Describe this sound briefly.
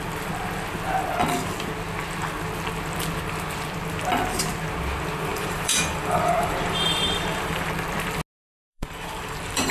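Thick stew simmering and sizzling in a pan while a steel ladle stirs it, the ladle clicking against the pan a few times.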